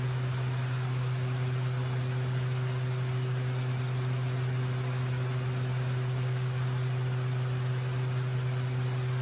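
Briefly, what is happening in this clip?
Beechcraft King Air C90's twin PT6A turboprops and propellers running at steady approach power: a deep, unchanging propeller drone with a steady hiss of rushing air over it.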